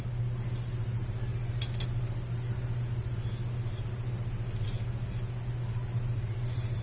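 A steady low hum with no change in level, with a few faint light clicks, about two seconds in and again about five seconds in.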